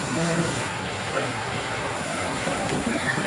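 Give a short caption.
Classic pickup truck engine running low and steady as it drives past.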